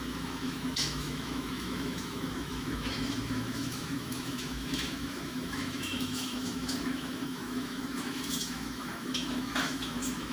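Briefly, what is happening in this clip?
Scattered small clicks and light rustling from hands working in a steel bowl.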